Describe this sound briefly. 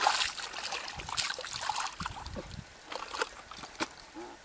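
Hands splashing and sloshing in shallow muddy water while grabbing for fish, in irregular bursts.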